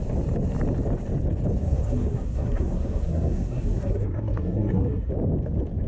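Wind buffeting the microphone over the low rumble of a mountain bike rolling fast down a rocky gravel trail, with a few sharp clicks and rattles of the bike over stones around the middle.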